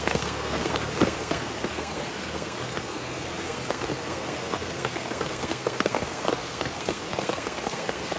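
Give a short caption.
Heavy rain falling steadily.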